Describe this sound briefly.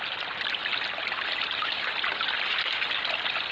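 Garden pond waterfall: water spilling steadily from a spillway into the pond, with a small fountain bubbling, an even splashing trickle.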